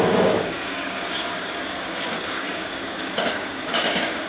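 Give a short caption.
Kitchen clatter: scattered clinks and knocks of a pot lid, dishes and utensils being handled.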